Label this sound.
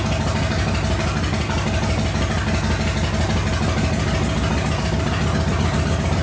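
motorcycle engine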